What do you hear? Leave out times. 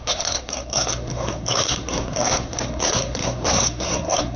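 Wooden pepper mill being twisted by hand, grinding peppercorns with a fast, irregular run of faint crunching clicks that stops and starts in spells.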